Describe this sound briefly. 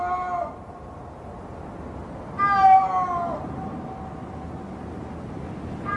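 Snow leopard, thought to be a female, calling.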